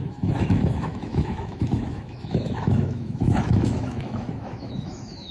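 Hoofbeats of a young mare on a sand arena footing: a dull thud as she lands over a jump at the start, then an uneven run of cantering hoof strikes, loudest about three and a half seconds in. Near the end, a short high sound falls in pitch.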